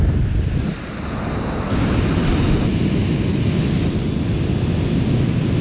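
Wind buffeting the microphone over the steady wash of ocean surf, dipping briefly about a second in.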